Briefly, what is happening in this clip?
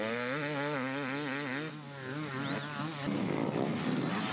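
Enduro motorcycle engines revving, their pitch rising and falling as the bikes ride.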